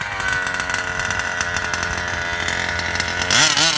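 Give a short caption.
Two-stroke petrol engine of a 1/5-scale King Motor RC car revving in repeated bursts, its pitch sweeping up and falling back.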